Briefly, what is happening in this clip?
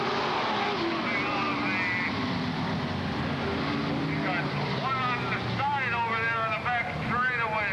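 Race car engines running at speed around the track.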